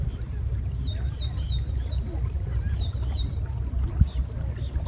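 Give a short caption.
Birds calling in a series of short, chirping notes, over a low rumble.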